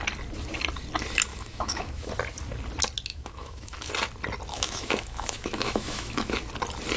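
Close-up eating sounds of two people biting and chewing pizza: frequent sharp, wet mouth smacks and crunches in an irregular run, easing briefly about halfway through.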